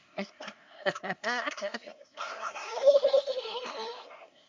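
A baby girl laughing in a run of rapid repeated bursts, loudest about three seconds in and trailing off near the end.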